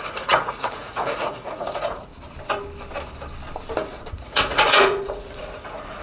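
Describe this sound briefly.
A hardcover picture book being handled: a page turning with paper rustling and scraping.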